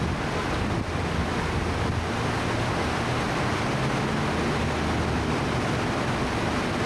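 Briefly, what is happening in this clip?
Shallow river water rushing steadily over a stony bed, a constant even rush with no breaks.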